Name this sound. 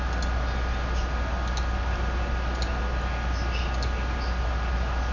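computer mouse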